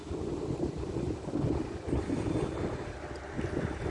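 Wind buffeting the handheld camera's microphone, an uneven low rumble that rises and falls in gusts.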